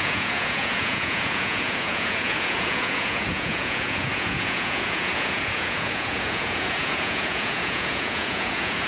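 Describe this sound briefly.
Muddy floodwater pouring over a long weir, a steady, even rush of water that does not let up.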